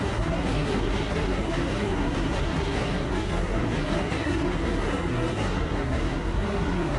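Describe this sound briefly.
MTA R160 subway train pulling out of the station.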